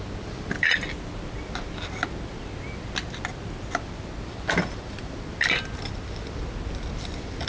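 Scattered sharp metal clinks and taps from handling the parts of a disassembled ECM condenser fan motor, about six in all, the loudest just past halfway.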